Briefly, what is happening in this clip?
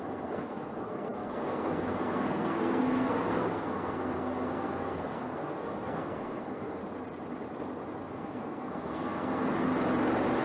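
Onboard sound of a Bandolero race car's Briggs & Stratton 570cc Vanguard V-twin engine running under load around a short oval.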